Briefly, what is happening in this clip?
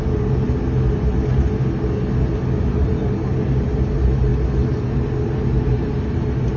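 Turboprop airliner's engines and propellers heard from inside the cabin while taxiing: a loud, steady low rumble with a constant hum.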